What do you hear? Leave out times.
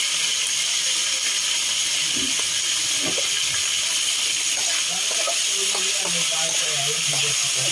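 Pork cubes sizzling in hot oil in a wok as they brown, with a steady hiss.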